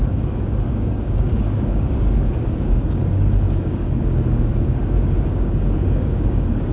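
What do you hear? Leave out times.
A car driving, heard from inside the cabin: a steady low rumble of engine and road noise.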